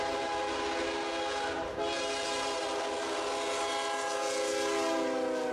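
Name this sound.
train horn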